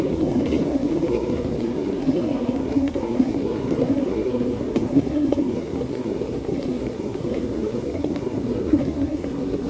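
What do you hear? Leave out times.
Model diesel multiple unit running along the layout's track: a steady rumble of motor and wheels with a few sharp clicks, fading as the train slows toward the buffer stop.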